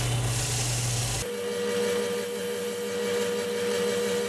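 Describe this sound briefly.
Woodshop power tools shaping wooden pattern blocks in several edited stretches, chiefly a spindle sander running and sanding the curved edges of the blocks.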